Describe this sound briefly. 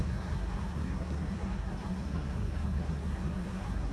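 Small fishing boat's engine running steadily at slow trolling speed, a low, even drone under a wash of water and wind noise.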